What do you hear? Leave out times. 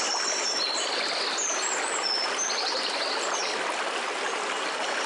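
Stream flowing steadily, with birds chirping in short bursts now and then.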